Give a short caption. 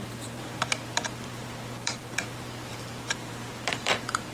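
Scattered, irregular light clicks over a faint steady low hum.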